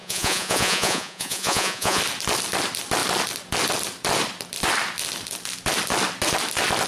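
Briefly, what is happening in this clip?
Chained consumer fireworks going off: dense crackling and hissing from spark fountains.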